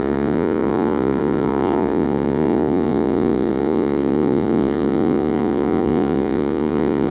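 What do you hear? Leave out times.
Engine of a radio-controlled aerobatic model airplane in flight, droning steadily, its pitch rising and falling a few times as the throttle changes.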